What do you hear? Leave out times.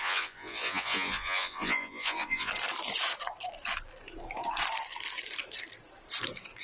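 Close-up eating sounds: meat and cartilage torn off the bones of a stewed animal head by gloved hands, with crunching bites and chewing in irregular crackly bursts.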